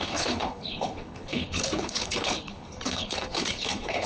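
Clear plastic packaging tray and cardboard box of an action figure crinkling and clicking as the figure is pulled out: a run of irregular sharp clicks and crackles.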